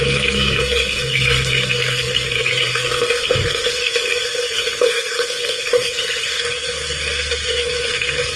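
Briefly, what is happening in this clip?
Pieces of sun-dried tilapia frying in hot oil in a non-stick wok.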